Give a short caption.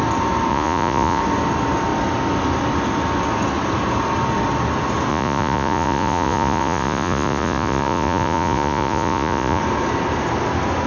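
Computerized single-needle frame quilting machine running: a steady mechanical whir with a constant high hum.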